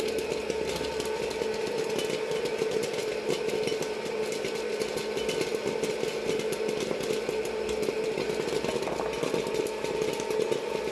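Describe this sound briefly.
Presto Poplite hot-air popcorn popper running: a steady fan whir with many small sharp pops from the kernels popping inside the chamber.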